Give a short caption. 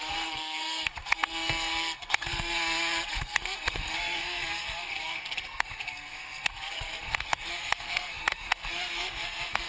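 Dirt bike engine revving hard on a motocross track, its pitch climbing and dropping again and again as the rider accelerates, shifts and backs off. Wind buffets the microphone and the bike jolts over rough ground.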